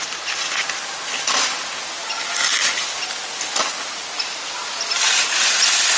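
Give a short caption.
A few sharp knocks and clatters as a plastic crate is taken off a wheelbarrow and set down.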